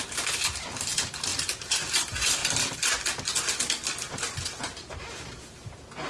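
Hockey trading cards being handled and flicked through by hand: a run of light rustling and small clicks, thinning out near the end.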